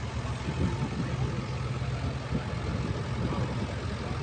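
Tractor diesel engines running steadily at low speed, the nearest being a Ford 7610 passing close by.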